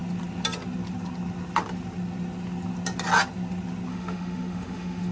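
Metal spoon stirring chicken curry in a stainless steel pot, scraping and clinking against the pot a few times, loudest right at the start and about three seconds in. A steady low hum runs underneath.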